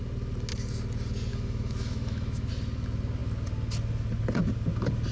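2017 Nissan Maxima's 3.5-litre V6 idling steadily. A few sharp clacks come near the end.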